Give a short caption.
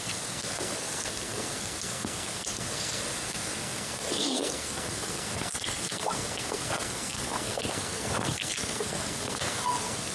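Close-up eating sounds of wide rice noodles in soup.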